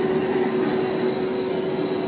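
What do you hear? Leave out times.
Unplugged drip tea brewer.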